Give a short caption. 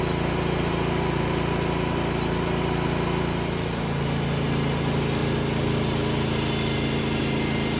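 Wood-Mizer LX55 band sawmill running: its gas engine and band blade make a steady mechanical sound.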